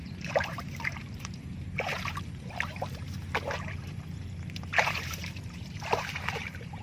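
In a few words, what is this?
water splashing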